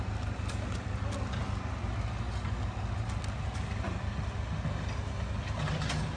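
Diesel engine of heavy earth-moving machinery running steadily while levelling ground, a low continuous rumble with scattered faint clicks and knocks.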